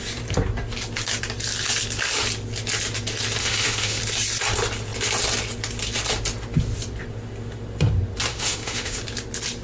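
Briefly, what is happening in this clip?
Foil wrappers of Panini Prizm baseball card packs being torn open and crinkled by hand, in irregular rustling bursts, with a few soft knocks.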